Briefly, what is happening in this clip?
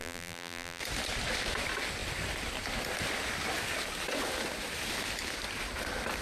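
A bicycle moving over rough ground: irregular clicks and rattles over a steady rushing noise.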